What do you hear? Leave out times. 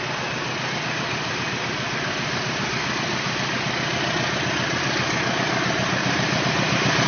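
KAI CC206 diesel-electric locomotive hauling a passenger train as it approaches, its running noise growing steadily louder.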